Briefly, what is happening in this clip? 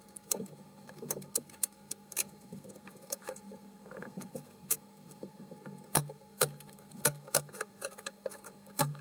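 Workshop handling sounds.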